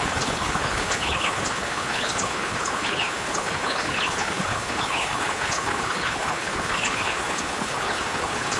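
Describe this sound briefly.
Small birds chirping.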